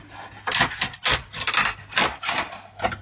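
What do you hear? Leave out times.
Box cutter slicing through packing tape on a cardboard box: a series of short scraping and tearing strokes.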